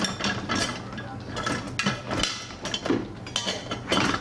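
Kitchen utensils clattering and clinking in a run of quick, irregular knocks as someone rummages through them for a spatula.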